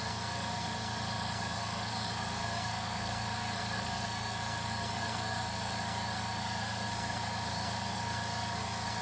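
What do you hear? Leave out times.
Tank-mounted airbrush air compressor running steadily as it fills its tank with air, an even motor hum with no break.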